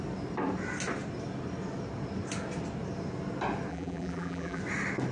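Scissors snipping a sheep's wool during hand shearing: a handful of sharp snips at irregular intervals.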